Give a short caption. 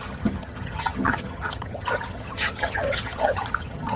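Shallow river water splashing, sloshing and trickling as an elephant's hide is scrubbed with a coconut husk and water is scooped over it: many small irregular splashes.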